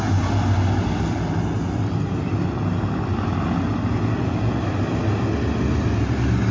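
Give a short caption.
A pack of dirt-track race cars running laps together, their engines at high revs. The sound swells and eases as the field goes around the oval.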